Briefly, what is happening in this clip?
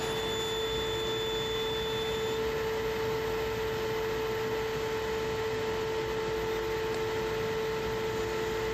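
Ferrite transformer of a push-pull Tesla resonator driver squealing.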